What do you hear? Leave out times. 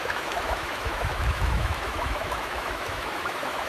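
Fast-flowing river water rushing and breaking in white, foaming waves close by: a steady rushing noise.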